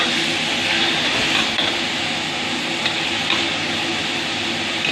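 Stir-frying in a steel wok: steady sizzling of vegetables and prawns as a metal ladle stirs them, with sharp clinks of the ladle against the wok now and then.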